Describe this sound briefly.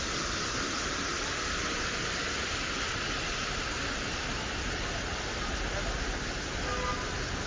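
Outdoor plaza ambience: the steady splashing of a large fountain mixed with the voices of passers-by and a hum of city traffic.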